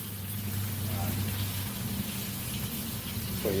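Floured catfish pieces frying in oil in a pan, a steady sizzle.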